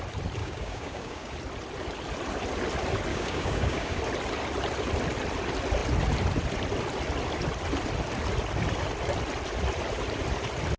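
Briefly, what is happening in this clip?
Small mountain river rushing steadily over rocks, a continuous water noise.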